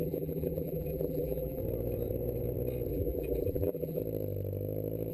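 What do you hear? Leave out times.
Triumph sports car engine heard from inside the cabin during an autocross run.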